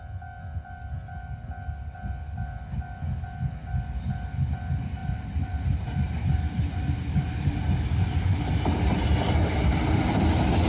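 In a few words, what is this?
train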